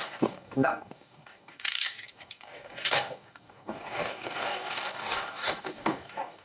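Cardboard packaging being handled: a boxed pizza peel lifted out of a shipping carton, its box scraping and tapping against the cardboard, with short rustles of crumpled packing paper. A sharp knock about a second in.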